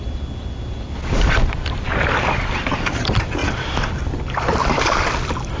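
A sharp thump about a second in, then a hooked bass splashing at the water's surface as it is fought and swung out of the water.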